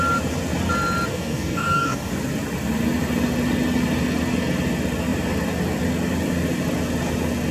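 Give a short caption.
Hitachi ZW310 wheel loader's diesel engine running and revving up and down several times as it works.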